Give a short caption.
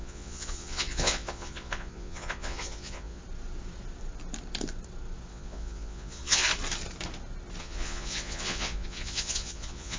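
Sheets of paper rustling and crinkling as they are handled and a blank sheet is laid out, in a few separate rustles.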